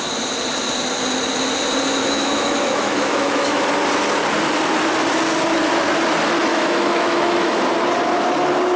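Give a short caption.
PKP Intercity EU07 electric locomotive pulling away from a station with its passenger train.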